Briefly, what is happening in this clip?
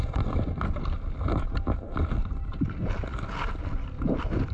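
Underwater sound through a GoPro in its housing: a steady rumble with gurgling and many irregular knocks and scrapes, as a diver wrestles a crayfish out of a rock crevice.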